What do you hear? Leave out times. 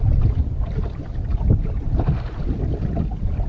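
Wind buffeting the microphone in a loud, uneven low rumble, over water lapping and splashing against an Old Town Camper canoe's hull as it moves along the creek.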